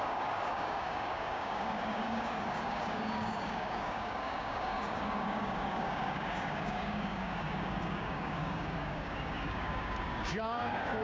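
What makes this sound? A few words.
crowd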